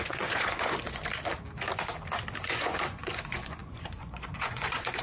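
Clear plastic action-figure packaging crinkling and crackling in rapid runs as a figure is worked out of its bag and tray, with a brief lull a little past the middle.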